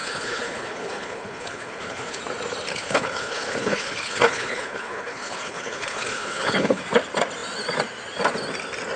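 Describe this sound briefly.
Radio-controlled monster trucks racing down a dirt track over ramps, heard from a distance over steady outdoor noise.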